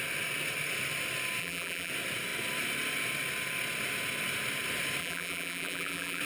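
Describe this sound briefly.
Motorcycle riding along a winding road, heard from a camera mounted on the bike: rushing wind and the engine.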